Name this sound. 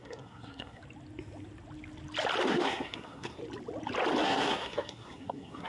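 water splash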